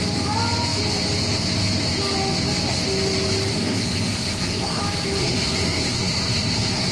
Saintes-Maries-de-la-Mer, Frankreich - Château d'Avignon en Camargue - Sound art work by Emma Dusong, 'Le domaine des murmures # 1'.
Château d'Avignon en Camargue - Sound art work by Emma Dusong, 'Le domaine des murmures # 1'.
From July, 19th, to Octobre, 19th in 2014, there is a pretty fine sound art exhibiton at the Château d'Avignon en Camargue. Titled 'Le domaine des murmures # 1', several site-specific sound works turn the parc and some of the outbuildings into a pulsating soundscape. Visitors are invited to explore the works of twelve different artists.
In this particular recording, you hear a sound art work by Emma Dusong, the sonic contributions of several unidentified crickets, still the drone of the water pump from the machine hall in the distance, as well as distant traffic and the chatter and laughter of some visitors passing by.
[Hi-MD-recorder Sony MZ-NH900, Beyerdynamic MCE 82]